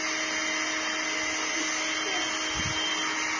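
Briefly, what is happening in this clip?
Small electric air pump running steadily with a constant whine, blowing air into the floor chamber of an inflatable pool.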